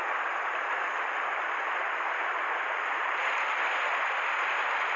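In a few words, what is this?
stream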